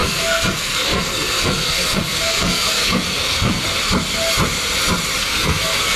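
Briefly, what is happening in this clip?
GWR 2884-class 2-8-0 steam locomotive No. 3850 approaching with a train.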